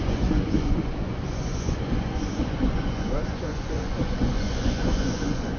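Passenger train rolling past a station platform, a steady rumble of wheels on the rails.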